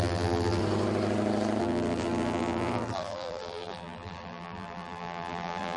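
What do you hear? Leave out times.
Scania 143M 500's 14-litre V8 through a straight-pipe exhaust, pulling away and accelerating through the gears as the truck approaches and passes.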